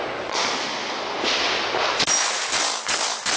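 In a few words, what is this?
pistol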